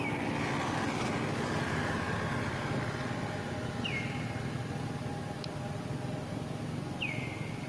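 Steady outdoor rumble, with a short high chirp that drops in pitch and then levels off, repeating about every three seconds. One sharp click about five seconds in.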